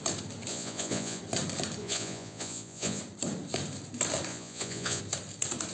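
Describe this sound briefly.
Hands mixing a crumbly brick mixture in a steel bowl, giving a quick, irregular run of taps, clicks and scrapes against the metal.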